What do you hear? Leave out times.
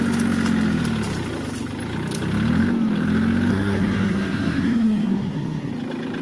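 Vehicle engine revving up and down in repeated swells.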